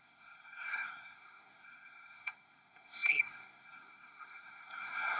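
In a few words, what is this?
metal click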